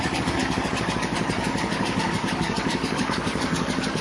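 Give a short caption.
Small single-cylinder petrol engine running at a steady speed, driving a soybean splitting and dehulling machine with an empty hopper.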